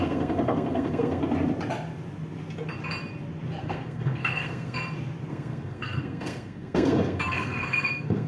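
Electric dough sheeter running, stopping about one and a half seconds in. Then scattered clinks of kitchen metalware and one loud thump about six and a half seconds in.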